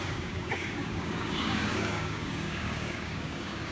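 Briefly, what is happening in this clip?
Road traffic passing close by: motor vehicle engines rumble low, swelling and fading several times as vehicles go past.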